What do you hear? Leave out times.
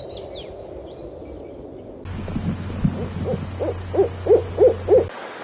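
A string of separate short wild-animal clips.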